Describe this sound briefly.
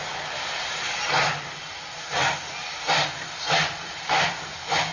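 Steam locomotive hissing steadily from its open cylinder drain cocks.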